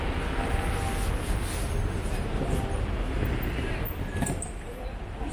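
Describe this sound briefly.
City street ambience: a steady low rumble of road traffic with faint voices of passersby.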